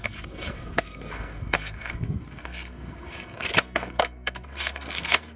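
Skateboard wheels rolling over rough asphalt, with a string of sharp clacks and knocks as the board's deck and wheels strike the ground and the board is kicked up.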